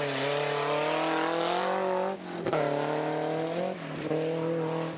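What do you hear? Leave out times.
Off-road 4x4 jeep engine revving hard, its pitch climbing and falling again and again as the throttle is worked and the gears change.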